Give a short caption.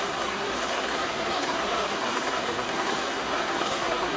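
Steady mechanical running of a film projector, a constant whir with a faint regular beat and no change throughout.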